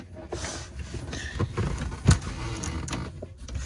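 A cable being pulled by hand through a bundle of wiring inside a cabinet, its jacket rustling and scraping against the other wires and panels. A few knocks come through, the loudest about two seconds in.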